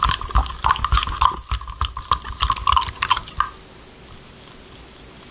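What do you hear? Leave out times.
Instant coffee, sugar and hot water being stirred in a glass beaker to dissolve them into coffee syrup: the utensil taps and clicks quickly and irregularly against the glass, which rings, with liquid swishing.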